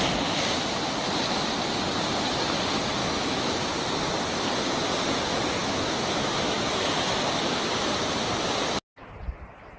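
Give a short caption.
Thames floodwater pouring through the gates of Hurley weir, a loud, steady rush of white water from a weir that is only just coping.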